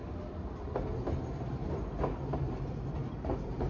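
Hiroshima Electric Railway streetcar rolling past, its wheels clacking over the track joints in pairs, one pair about every second and a quarter, over a steady low rumble.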